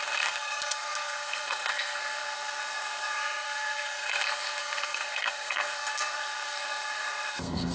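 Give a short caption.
Hands working the rubber front grip on a Nikon D4 camera body: scattered clicks and crackles, a few sharper snaps, over a faint steady hum.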